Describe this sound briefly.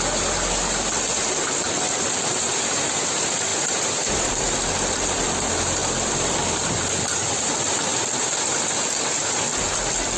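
Steady hiss of heavy rain and rushing floodwater, with a low rumble that comes and goes.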